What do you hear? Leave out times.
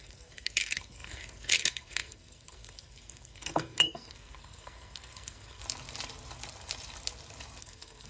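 Eggs frying in a non-stick frying pan, sizzling and crackling, with scattered sharp knocks and clicks of eggshell and utensils against the pan.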